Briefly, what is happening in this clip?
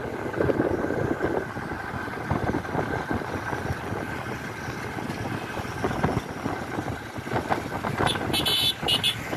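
Road and traffic noise heard from inside a moving car: a steady mix of engine, tyres and wind, with other vehicles passing.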